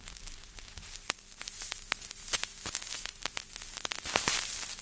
Vinyl - 45RPM - Start 2
Stylus placed on 45RPM record.